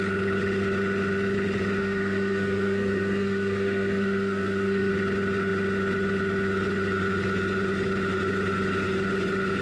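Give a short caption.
Simson Schwalbe KR51/2 scooter's 50 cc single-cylinder two-stroke engine running under way at a steady speed, its pitch holding nearly constant throughout.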